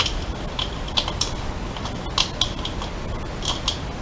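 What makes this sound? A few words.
wiring conduit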